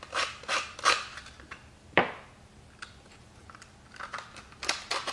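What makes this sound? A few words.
wooden blocks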